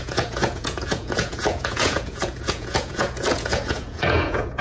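A tarot deck being shuffled in the hands: a quick, even run of card snaps at about four a second. A little past four seconds in comes one louder knock.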